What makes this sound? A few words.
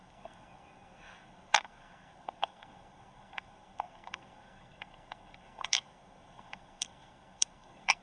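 mussel shell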